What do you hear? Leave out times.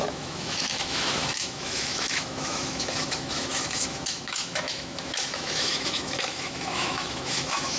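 Cards and small game tokens handled on a tabletop: scattered light clicks and taps, over a steady low hum.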